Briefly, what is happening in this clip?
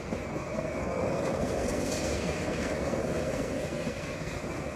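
Freight train of high-sided open-top cars rolling past, a steady rumble and clatter of steel wheels on the rails.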